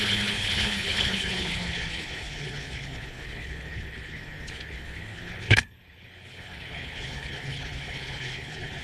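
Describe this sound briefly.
Snowmobile engine heard from the rider's helmet, its pitch rising and falling as the throttle is worked along the trail.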